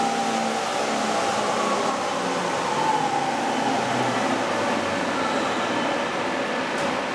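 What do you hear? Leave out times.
Samsung SL-45MC CNC turning centre's spindle running the empty chuck, its motor whine gliding up and down in pitch several times as the spindle speeds up and slows down, over a steady machine hum.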